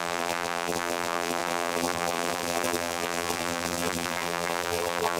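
Atlantic Ocean surf breaking and washing up the beach in a steady rush that swells a little in the middle.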